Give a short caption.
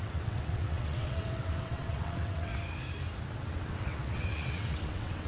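Outdoor ambience.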